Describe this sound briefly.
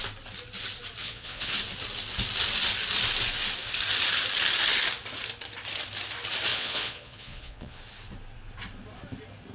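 Cardboard box and its packing being handled and opened.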